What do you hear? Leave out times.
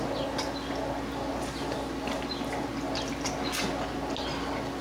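Close-up eating and drinking sounds: a few short, sharp mouth and cup clicks as ginger ale is sipped from a foam cup, over a steady low hum.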